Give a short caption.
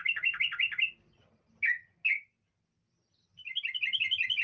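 Yellow-vented bulbul (trucukan) calling loudly.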